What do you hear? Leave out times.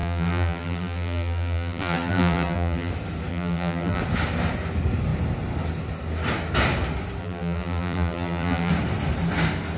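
Diesel engines of heavy demolition machinery running steadily.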